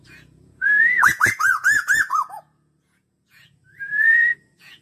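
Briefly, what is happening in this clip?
Male Asian koel calling.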